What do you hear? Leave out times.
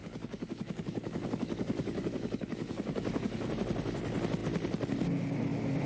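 Helicopter rotor chopping steadily, growing louder.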